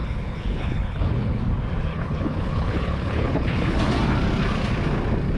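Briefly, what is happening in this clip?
A motor scooter rides up and passes close by with its small engine running, over a steady low rumble of street traffic.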